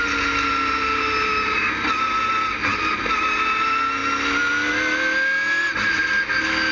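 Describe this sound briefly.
LS6 V8 race engine of a stock car heard from inside its cockpit under hard running, its pitch rising and falling with throttle and speed.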